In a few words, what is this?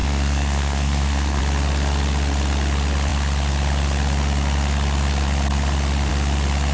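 engine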